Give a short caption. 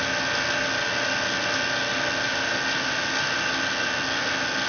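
Tesla coil running steadily while it drives a plasma discharge through low-pressure krypton in a glass chamber: an even electrical hum with a high whine.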